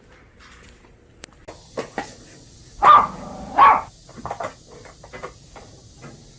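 Golden retriever barking twice, about a second apart, demanding to be let outside to relieve herself, with fainter short sounds after.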